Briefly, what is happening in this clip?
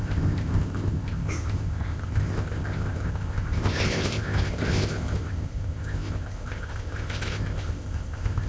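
Inside a moving bus: the steady low rumble of the engine and road, with occasional knocks and rattles of the bodywork over bumps.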